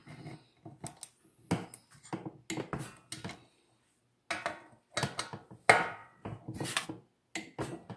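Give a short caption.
Click-type torque wrench ratcheting and clicking on the crankcase cover bolts of a Briggs & Stratton 19 HP engine, in clusters of sharp metallic clicks with short pauses between bolts. The wrench's click is the sign that a bolt has reached its set torque of 220 inch-pounds.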